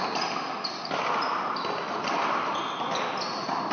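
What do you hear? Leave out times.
One-wall racquetball rally: sharp cracks of racquets striking the ball and the ball smacking the wall and floor, many times at irregular intervals, echoing in a large hall, with voices in the background.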